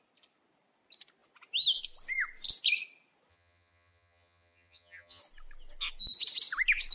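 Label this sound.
songbird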